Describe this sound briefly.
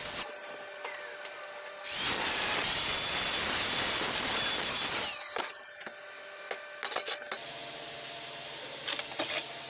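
A power tool working on material in two runs.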